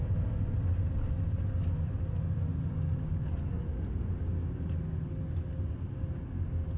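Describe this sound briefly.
Yutong coach bus driving, heard from inside the cabin: a steady low engine and road rumble with a faint, even tone above it and a few light ticks.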